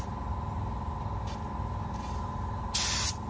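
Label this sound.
spray gun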